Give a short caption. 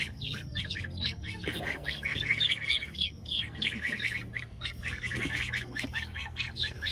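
A brood of young chicks and peachicks peeping in a continuous, many-voiced chorus of short high calls, with a low rumble underneath.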